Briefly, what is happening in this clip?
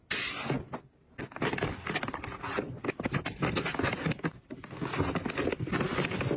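Plastic foil packaging bags crinkling and rustling as they are handled, with scrapes against cardboard and shelving, in short bursts broken by abrupt cuts.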